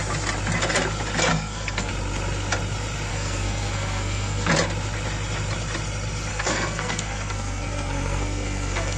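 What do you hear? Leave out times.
JCB 3DX backhoe loader's diesel engine running steadily under hydraulic load as the rear backhoe arm digs soil.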